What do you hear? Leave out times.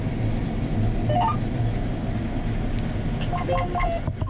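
Combine harvester running steadily from inside the cab while harvesting soybeans, a low even drone.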